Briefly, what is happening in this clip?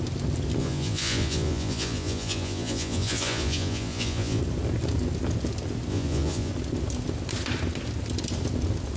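Wood fire crackling in a fireplace: irregular sharp pops over a steady low rumble of the flames.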